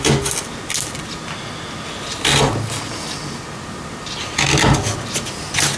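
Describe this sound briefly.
Bench chisel paring waste out of a groove cut across a wooden board: about ten short, sharp cracks and scrapes at uneven intervals as chips split away from the wood.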